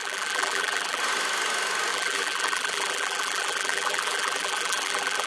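A small electric motor running steadily at high speed, with a constant high whine over a noisy hum. It fades in at the very start and holds an even level.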